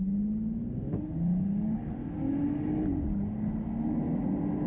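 2021 Volkswagen Atlas's 3.6-litre VR6 engine pulling hard at full throttle in sport mode. Its note climbs steadily and drops back twice, about a second in and about three seconds in, as the 8-speed automatic upshifts, then climbs again.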